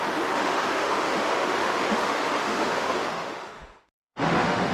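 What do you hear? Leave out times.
Steady rushing of a shallow, rocky mountain river's riffles and pocket water.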